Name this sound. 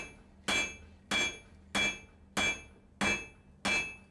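hammer on anvil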